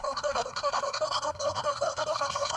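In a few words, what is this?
rubber chicken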